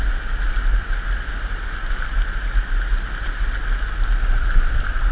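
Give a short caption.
Steady rush of flowing river water over a low rumble.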